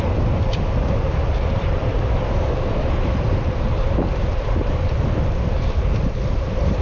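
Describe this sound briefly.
Wind buffeting the microphone as a loud, steady low rumble, with a faint steady hum underneath and a few light clicks.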